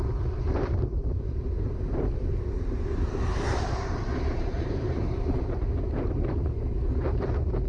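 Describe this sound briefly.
Steady heavy wind rumble on the microphone of a camera riding on a moving bike, with frequent small clicks and rattles and a few brief whooshes that swell and fade.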